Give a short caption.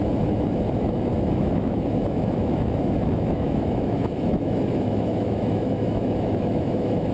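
A center-console bay boat's motor running at an even, steady speed while the boat is underway, with a constant rush of water and hull noise.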